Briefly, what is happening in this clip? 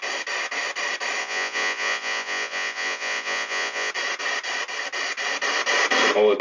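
A steady hiss with a fast, regular pulse runs through.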